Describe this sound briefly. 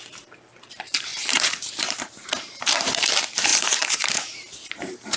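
Trading card foil packs being torn open and cards handled, with bursts of crinkling and tearing throughout.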